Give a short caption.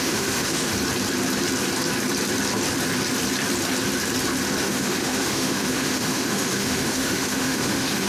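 Steady hiss of running water, unchanging, with a faint low hum beneath it.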